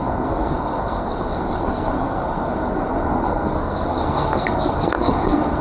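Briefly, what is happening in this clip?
Small birds calling.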